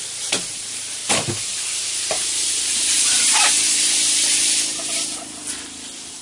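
Water spraying from a camper-van shower, a hiss that swells and then fades, over the steady hum of a small electric water pump. Two sharp knocks near the start.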